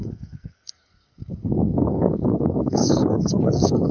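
Loud, gusty wind buffeting a phone's microphone on an exposed hilltop. It drops out for about half a second near the start, then comes back strongly and unevenly.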